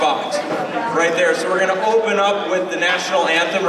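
A man speaking, making announcements to an audience.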